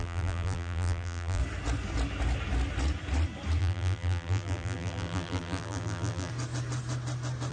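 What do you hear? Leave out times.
Pulling tractor's engine idling with a steady deep drone.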